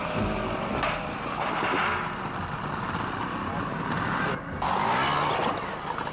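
Trials motorcycle engine revving in short rising and falling bursts as the bikes clamber over obstacles, over a background of crowd chatter; the sound breaks off briefly just past halfway, then comes back with the loudest burst of revving.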